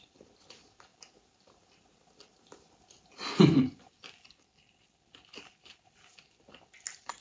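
Close-up chewing and small wet mouth clicks of a person eating kottu roti mixed with melted ice cream by hand, with one louder, fuller mouth sound about three seconds in.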